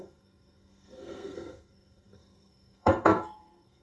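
Paring knife scraping seeds and juice out of fresh tomato quarters, a soft wet scrape, followed near the end by two sharp knocks in quick succession.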